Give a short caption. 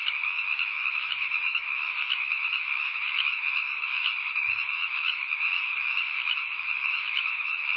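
Steady night-time chorus of many calling animals, a dense high pulsing sound that runs on without pause.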